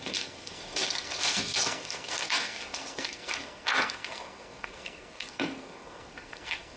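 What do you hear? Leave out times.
Footsteps crunching over rubble and debris, with irregular sharp knocks and clicks.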